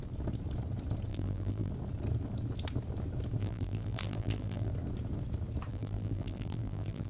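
Wood logs burning in a fireplace: scattered crackles and pops over a steady low rumble, with one sharper pop a little past halfway.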